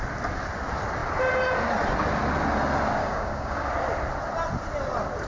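A vehicle horn gives one short toot about a second in, over steady street traffic noise.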